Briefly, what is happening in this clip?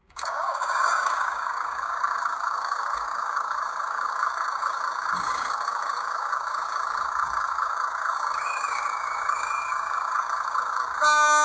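Sound decoder in an H0 model of the BS300 rail-road bus playing a recording of the bus's Deutz diesel engine running, through the model's small built-in loudspeaker, so it sounds thin with little bass.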